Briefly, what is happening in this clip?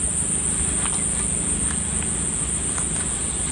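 Steady high-pitched insect chorus, one unbroken shrill band, with a few faint scattered clicks and a low rumble underneath.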